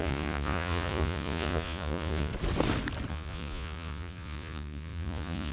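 Wind buffeting the microphone as a steady, uneven rumble, with rustling and a few handling knocks.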